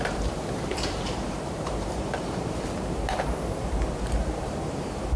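A handful of faint, irregular clicks from a computer being operated, keys and mouse, over a low background rumble in an otherwise near-silent room.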